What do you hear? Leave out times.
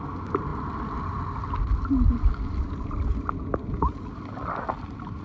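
Muffled underwater water noise in shallow sea: a low churning wash with scattered small clicks, slowly growing louder.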